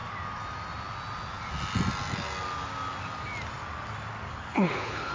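Electric R/C model planes flying overhead: the steady high whine of their electric motors and propellers, its pitch drifting slowly upward. A short low rumble comes about two seconds in, and near the end there is a loud, quick downward-sweeping sound.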